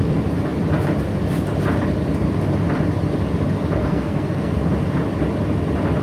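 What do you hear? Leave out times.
Indesit IDC8T3 condenser tumble dryer running: a steady hum and rumble of the motor and turning drum, with light irregular knocks.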